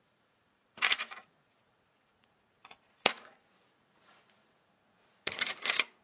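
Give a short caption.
Steel sockets and hand tools clinking and clattering against each other and a metal socket-set box as they are picked up and set down. The clinks come in short bursts with quiet pauses between.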